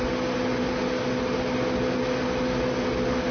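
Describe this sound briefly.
Steady electrical hum, two held tones over an even hiss, unchanging throughout.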